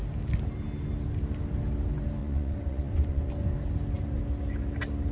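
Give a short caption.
Diesel train engine running: a steady low rumble with a constant drone over it.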